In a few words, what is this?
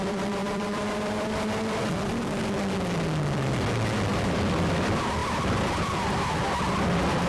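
race car engine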